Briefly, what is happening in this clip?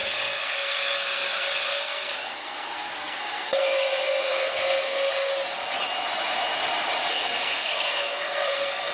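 Metal-cutting band saw running and cutting through a brass plate: a steady whine with the hiss of the blade in the metal. It eases off briefly a couple of times as the piece is repositioned.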